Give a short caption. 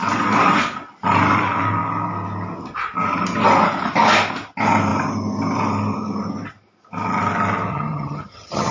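Dog growling in play while tugging on a rope toy.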